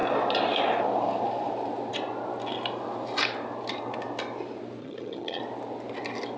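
Scattered small clicks and light rustling as ribbon cables and their plastic connectors are handled on an opened circuit board, over a steady background hum.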